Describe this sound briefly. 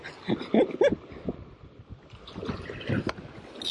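Small boat at sea: irregular knocks, thumps and water slaps against the hull, with wind on the microphone.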